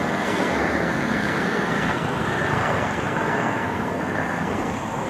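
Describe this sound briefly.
Steady urban outdoor background noise, a constant hiss and hum of distant traffic.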